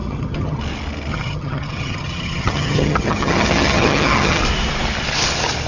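Propain Tyee mountain bike descending a steep dirt trail: tyres rolling over the dirt, with wind rushing over the camera microphone. It gets louder from about halfway in as speed builds, with a couple of sharp clicks from the bike near the middle.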